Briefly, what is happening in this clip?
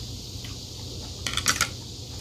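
Metal spoon clinking and scraping against a ceramic bowl during eating.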